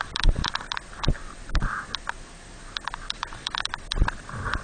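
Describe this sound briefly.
A snowboard and rider's clothing moving in deep powder, with snow crunching and fabric rustling and many irregular sharp clicks and knocks close to the body-mounted camera.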